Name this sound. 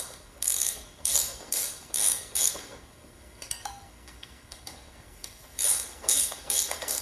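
ratchet wrench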